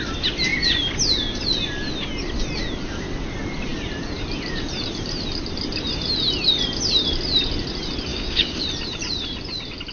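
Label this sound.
birds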